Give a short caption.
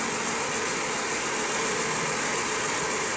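Ford Focus ST idling steadily on a chassis dyno under a loud, even rushing noise, with no revs or power run.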